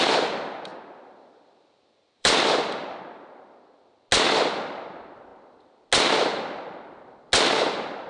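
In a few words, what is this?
rifle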